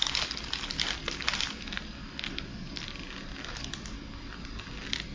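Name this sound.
paper wrapper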